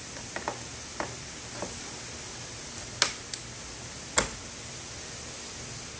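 Wire cutters snipping the leads of a soldered-on cartridge fuse in an EV charger: a few light clicks of handling, then two sharp snips about a second apart.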